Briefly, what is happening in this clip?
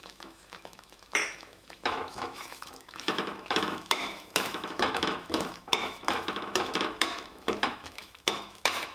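Long steel spoon stirring and scraping thick tomato pickle paste around a stainless steel kadai.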